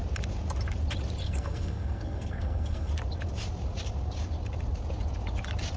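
Scattered light clicks and ticks at an irregular pace over a steady low rumble.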